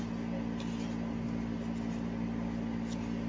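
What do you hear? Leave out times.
A steady, even hum from a household machine such as a fan or appliance, with a few faint clicks and rustles scattered through it.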